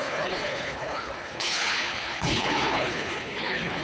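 Ice hockey play in a rink: two sharp cracks of stick and puck, about one and a half seconds in and again under a second later. The second is louder and heavier, and it rings on in the arena.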